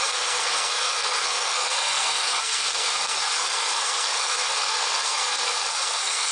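Table saw blade shaving a square wooden stick that a cordless drill turns in a jig, rounding it into a dowel: a steady rasping cut. A short squeal comes just before it cuts off at the end.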